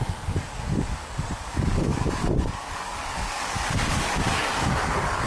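Wind buffeting the microphone in irregular low gusts, loudest about one and a half to two and a half seconds in, over a faint steady outdoor hiss.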